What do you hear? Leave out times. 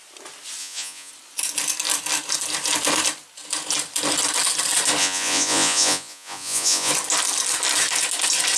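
Restored two-speed hand drill being cranked, its gears whirring and rattling as the bit bores into a wooden board.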